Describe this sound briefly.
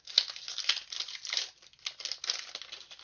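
Pokémon trading card booster pack being opened by hand, its plastic wrapper crinkling and tearing: a few scattered crackles.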